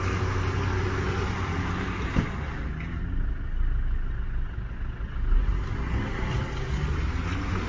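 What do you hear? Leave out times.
Land Rover Defender engine pulling steadily under Low Traction Launch as the SUV claws its way out of deep mud ruts it was stuck in, with wet mud churning and spraying from the tyres. A rushing noise swells and fades several times over the engine's low hum.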